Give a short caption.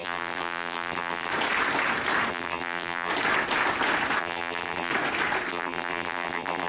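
Applause from a roomful of people: dense, steady clapping that starts suddenly.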